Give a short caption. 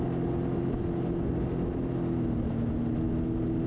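Sea-Doo personal watercraft engine running steadily at cruising speed, with a constant rush of wind and water.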